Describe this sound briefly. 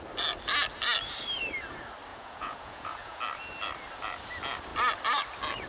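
Blue-footed boobies calling in a courtship display.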